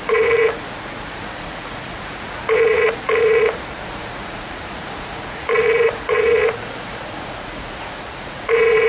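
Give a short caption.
Phone ringback tone of an outgoing call.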